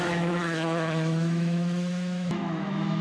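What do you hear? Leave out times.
Turbocharged four-cylinder R5 rally car engines driven flat out, one car after another: revs climb through the gears with quick upshifts and fall away as the cars lift off and brake, the engine note cutting off sharply several times.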